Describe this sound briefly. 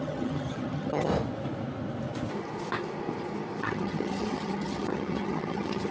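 A spoon clinking against the side and rim of a metal saucepan while butter is stirred into mashed potato.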